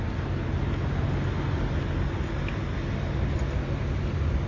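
Steady low hum of a car running, with road noise.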